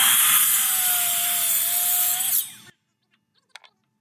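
Delta Cruzer sliding miter saw running and cutting through a wooden board, a steady motor whine over the noise of the blade in the wood. The sound cuts off suddenly about three seconds in.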